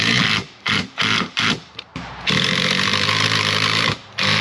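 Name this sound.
power drill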